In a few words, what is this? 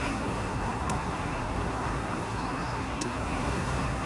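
bird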